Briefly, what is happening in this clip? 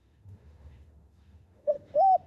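Spotted dove cooing.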